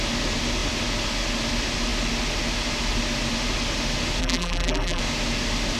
münzstr., exhaust
23.12.2008 00:15, dreary backyard, exhaust noise at night
Berlin, Germany, 23 December 2008